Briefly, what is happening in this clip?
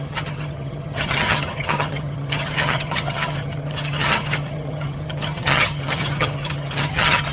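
A tractor engine running steadily while a tractor-mounted sensor-arm vineyard hoe with a three-disc attachment cuts through the soil, its discs and frame giving a constant irregular clatter of clicks and knocks.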